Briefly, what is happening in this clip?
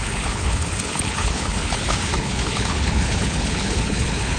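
Steady road noise of a vehicle driving on a rain-soaked road, heard from inside the cab: a low rumble with tyre hiss.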